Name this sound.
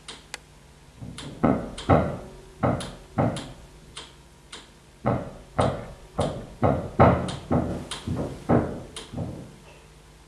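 knocks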